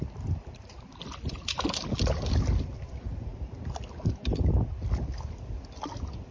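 Wind rumbling on the microphone, with irregular knocks and splashy rustles of handling near the water.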